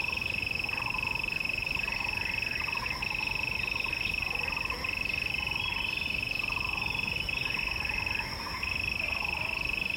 birds and Insects sounds, in the woods
Zoom H2n MS+XY